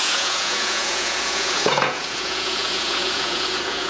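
Flour-coated chicken thighs frying skin-side down in hot olive oil in a pan, a steady sizzle. A brief knock about two seconds in.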